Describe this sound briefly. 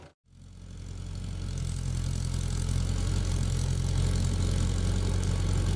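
Mahindra Yuvo 575 DI tractor's 45 HP diesel engine running steadily at low revs.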